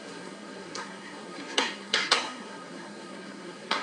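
Metal parts of a surgical diathermy handpiece insert clicking together as they are handled and fitted: a faint click about a second in, three sharp clinks in quick succession about halfway through, and one more near the end.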